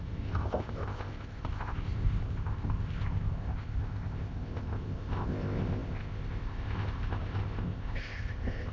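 Car engine hum with road and wind noise, heard from inside a moving car.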